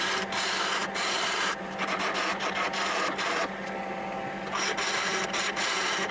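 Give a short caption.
Wood lathe spinning a pen blank between centres with a turning tool cutting it: the scraping, clattering sound of the tool on the wood over the motor's steady hum.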